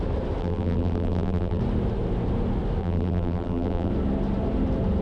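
Car driving at steady speed, heard from inside the cabin: a steady engine hum over tyre and road noise. The engine note dips briefly about three and a half seconds in, then picks up again.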